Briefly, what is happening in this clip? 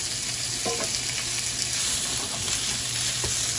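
Sliced pork belly sizzling in oil in a frying pan, stirred with a plastic spatula.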